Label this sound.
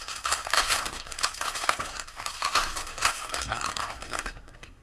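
foil wrapper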